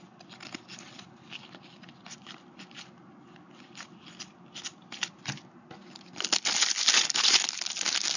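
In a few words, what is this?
card packet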